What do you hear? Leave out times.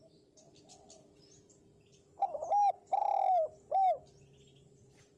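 Spotted dove cooing loudly.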